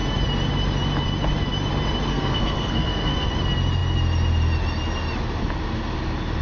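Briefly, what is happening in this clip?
Porsche 911 Carrera (996) driving with road and wind noise and a steady high whine from its front left wheel bearing, which is failing.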